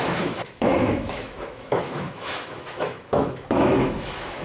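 Four sharp strikes of a hand tool fastening tar paper to a wooden wall, two of them close together near the end, with rustling of the paper in between.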